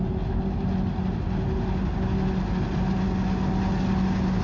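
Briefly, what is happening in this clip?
Claas Jaguar self-propelled forage harvester running under load while chopping corn and blowing silage into a tractor-drawn wagon: a steady engine drone over a loud rushing of chopped crop.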